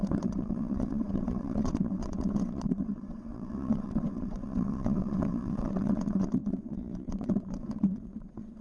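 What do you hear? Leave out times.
Mountain bike descending a rough forest trail at speed, heard close up from the handlebars: continuous tyre rumble and air rushing past, broken by frequent short clicks and knocks as the bike rattles over roots and rocks.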